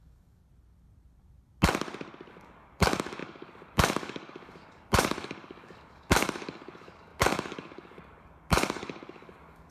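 Seven pistol shots from a Ruger LCP II .380 ACP pocket pistol, fired one at a time roughly a second apart, each followed by a short echo that trails off.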